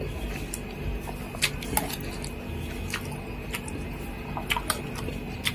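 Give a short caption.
Eating with a metal spoon from a plate: scattered light clicks and taps of the spoon and mouth, over a low steady hum.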